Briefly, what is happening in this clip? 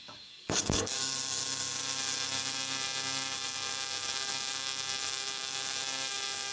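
AC TIG welding arc from an R-Tech TIG261 AC/DC inverter welder on an aluminium crankcase casting, buzzing at a steady pitch set by its 140 Hz square-wave AC frequency.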